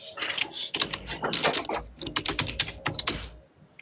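Typing on a computer keyboard: a quick, irregular run of key presses that stops shortly before the end.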